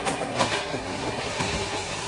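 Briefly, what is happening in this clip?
Passenger train running at speed, heard from inside the coach.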